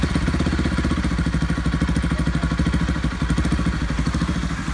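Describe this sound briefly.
Bajaj Pulsar NS200's single-cylinder four-stroke engine running steadily at idle, with the plug pulled from the hole drilled in its exhaust pipe so the exhaust escapes ahead of the catalytic converter.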